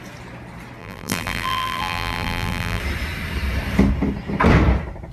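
Odakyu 2000 series commuter train's sliding passenger doors closing: a sudden air hiss about a second in with a few brief ringing tones over it, then two thumps as the doors shut near the end, the second one the loudest.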